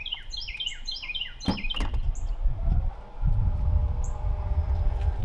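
Small birds chirping in a quick run of falling high notes, with two more chirps later. A single sharp click comes just under one and a half seconds in, and a low rumble with a faint steady hum fills the second half.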